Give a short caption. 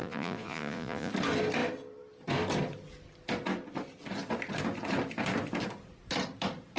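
Hand screwdriver turning the CPU heatsink's retaining screws in a server's metal chassis: a dense run of clicks, scrapes and small knocks, with a few short pauses.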